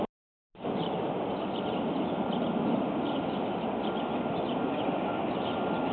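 Outdoor ambience: small birds chirping again and again over a steady rushing background noise. The sound cuts out completely for about half a second about half a second in, and a faint steady whine joins around the middle.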